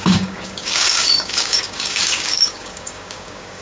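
Rusty steel bolts, nuts and scrap parts clinking and rattling against each other as hands rummage through a pile of them, with one sharp knock about a quarter-second in and scattered light metallic clinks over the next two seconds.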